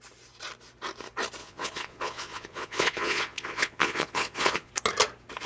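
Scissors cutting open a paper envelope along its edge: a quick, uneven series of short snips with paper rustling.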